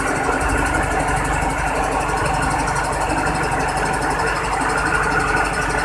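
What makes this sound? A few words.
diesel locomotive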